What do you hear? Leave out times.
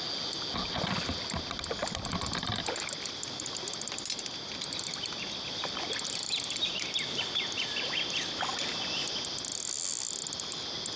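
A steady high insect chorus runs under irregular splashing from a hooked carp thrashing at the water's surface.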